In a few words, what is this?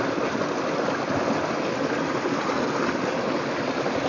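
stream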